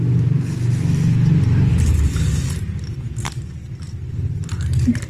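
Stiff sequin ribbon scraping and clicking as it is gathered and hand-stitched with a needle, over a low steady rumble.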